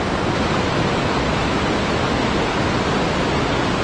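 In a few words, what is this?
waterfall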